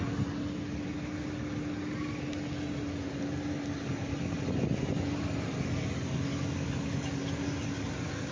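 Street traffic: engines of a line of slow-moving cars running, a steady low rumble with one steady hum held throughout.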